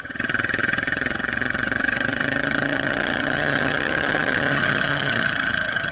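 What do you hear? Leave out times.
Dirt bike engine being ridden, revving up and easing off in surges.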